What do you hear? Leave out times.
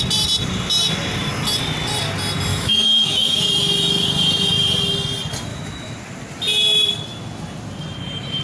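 Road traffic rumbling steadily, with vehicle horns honking over it.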